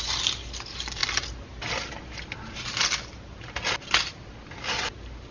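Dried guava leaves crinkling and rustling in the hand as handfuls are dropped into a pot of water. The rustles come in about six or seven short, dry bursts.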